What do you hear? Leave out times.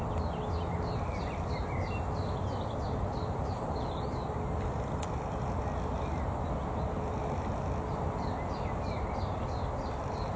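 Steady rumble of distant jet aircraft engines with a faint constant hum, and birds chirping in two short spells.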